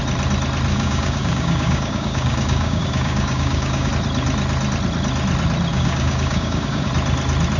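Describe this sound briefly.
Vermeer RT450 ride-on trencher's Deutz diesel engine running steadily.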